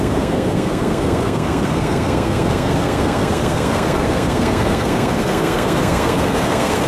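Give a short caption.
Ocean surf: a steady wash of waves.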